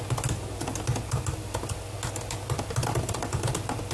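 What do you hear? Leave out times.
Typing on a computer keyboard: bursts of quick key clicks broken by short pauses, over a faint steady hum.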